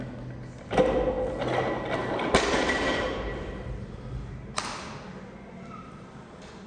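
A deadlift barbell loaded with 220 kg of rubber bumper plates thudding down on the gym floor: three heavy impacts about a half, two and a half and four and a half seconds in, each ringing on briefly after it.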